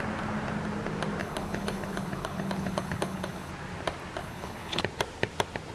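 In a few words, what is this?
turntable cue lift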